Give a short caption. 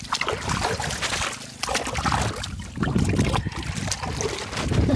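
Water splashing and sloshing irregularly.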